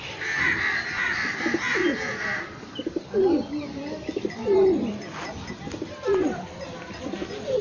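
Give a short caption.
Domestic pigeons cooing: a run of low coos that glide up and down in pitch, repeated over and over.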